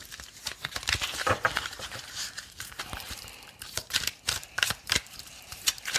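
A deck of oracle cards being shuffled by hand, the cards flicking and snapping against each other in quick, irregular clicks.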